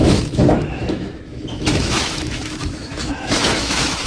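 Rustling and shuffling of items being handled and moved around, with a short knock near the end.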